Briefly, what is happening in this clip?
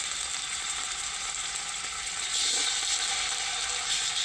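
Chicken wings sizzling in hot oil as pieces are laid one by one into a pot to brown; the frying hiss and crackle steps up louder each time more chicken goes in, with a few soft thuds as pieces are set down.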